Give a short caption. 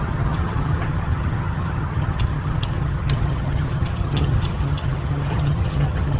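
Wind rushing over a GoPro Hero10 on a moving bicycle's handlebars, with no wind muffler, over a steady low tyre-and-road rumble.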